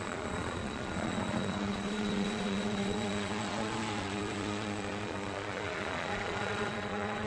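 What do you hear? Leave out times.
Unmanned crop-spraying helicopter, with a single main rotor and a tail rotor, flying over the field: a steady hum from the rotor and motor with one strong low pitch and higher overtones.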